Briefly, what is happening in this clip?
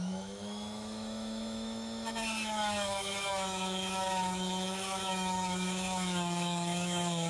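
Dremel rotary tool spinning up and running a small cut-off disc that cuts into an opal.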